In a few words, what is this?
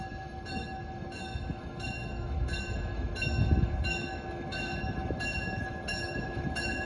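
locomotive bell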